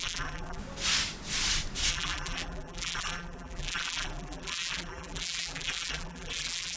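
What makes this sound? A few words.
trowel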